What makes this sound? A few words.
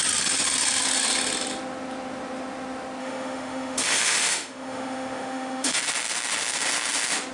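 angle grinder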